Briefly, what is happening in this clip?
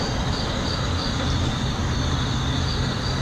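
Night insects chirping in high, continuous, pulsing trills, over a faint steady low rumble.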